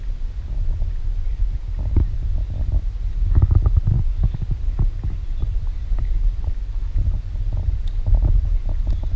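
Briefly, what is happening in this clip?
Low rumble with irregular soft knocks: handling and footstep noise on a hand-held camera's microphone as it is carried around.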